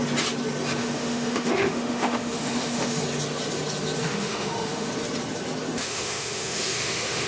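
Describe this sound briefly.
Sliced onions and shrimp sizzling in hot oil in a frying pan, a steady hiss with a few light clicks of utensils.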